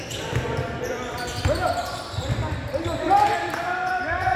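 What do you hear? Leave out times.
A basketball bouncing on a hardwood gym floor during live play, with voices calling out in the gym.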